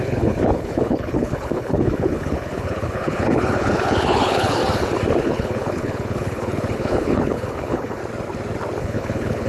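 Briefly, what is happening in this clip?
Tata 916 bus's 3.3-litre four-cylinder diesel engine running while the bus drives along, heard from inside the driver's cab.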